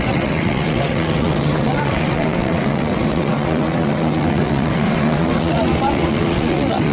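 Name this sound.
spray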